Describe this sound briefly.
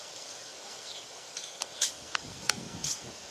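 Steady outdoor hiss of wind and rustling leaves.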